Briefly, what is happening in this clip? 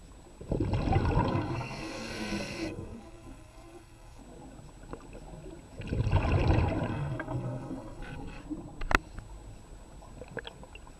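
Scuba diver breathing through a regulator underwater.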